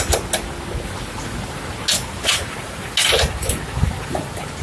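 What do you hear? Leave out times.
A dozen or so sharp metallic clicks and clinks, irregularly spaced, from a spanner working the rear axle nut of a Honda C70 as it is tightened.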